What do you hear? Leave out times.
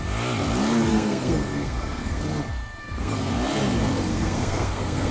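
Enduro dirt bike engine revving up and down over and over.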